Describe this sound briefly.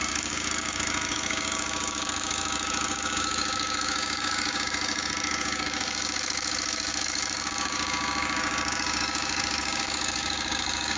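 PM Research No. 3 model steam engine running steadily at speed, belt-driving a small dynamo, with a fast continuous beat from its exhaust and moving parts.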